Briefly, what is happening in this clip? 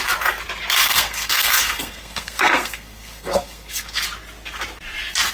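Chef's knife chopping a leek into chunks on a wooden cutting board.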